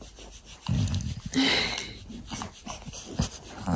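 Labradoodle dog breathing close to the microphone, with a sharp exhale about one and a half seconds in; a low groan starts near the end.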